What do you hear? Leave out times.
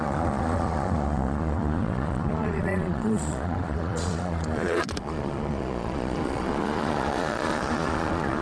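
Steady low engine and road noise heard from inside a moving car's cabin, with one brief sharp sound late on.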